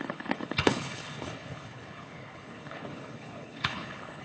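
Aerial firework shells bursting: a patter of small pops in the first second and a half, a sharp bang about a second in, and two more bangs near the end, the last the loudest.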